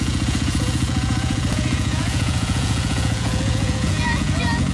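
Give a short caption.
Off-road vehicle engine running steadily near idle close by, a dense, even low rumble with no revving. Faint voices can be heard behind it.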